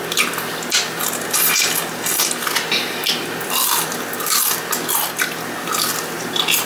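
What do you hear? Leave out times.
Close-up biting and chewing of crispy Popeyes fried chicken: a dense run of sharp, crisp crunches and crackles of the breading.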